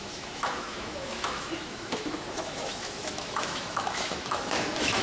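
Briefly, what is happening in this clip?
Table tennis ball clicking off paddles and table.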